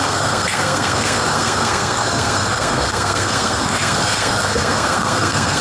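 Chicken and bottle gourd curry simmering in a pan: a steady hiss with a few faint bubbling pops.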